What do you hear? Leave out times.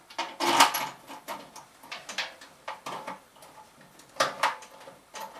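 Irregular metal clinks, taps and rattles as mounting bolts and the motor bracket are fitted by hand into a sheet-metal furnace blower housing.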